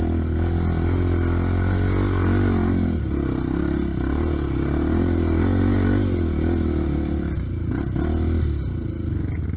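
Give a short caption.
Honda XR 250 Tornado trail bike, enlarged to 300 cc, its single-cylinder four-stroke engine pulling at low revs up a rough trail, the revs rising and falling with the throttle. Clattering and knocks come from the bike over the rutted ground.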